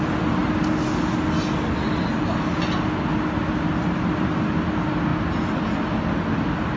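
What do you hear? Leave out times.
Foam sheet cutting machine running steadily, with a constant low hum under even mechanical noise.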